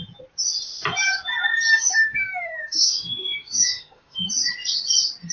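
Birds chirping in the background: a string of short, high chirps with a few brief whistled notes, some falling in pitch.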